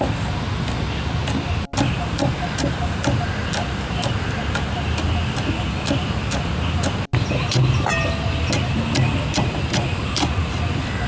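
Cleaver chopping red chillies on a wooden chopping block: a steady run of sharp knocks, about three a second, louder in the last few seconds.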